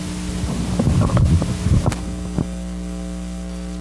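Steady electrical mains hum through the sound system, with a few soft knocks and rustles in the first half from the handheld microphone being handled.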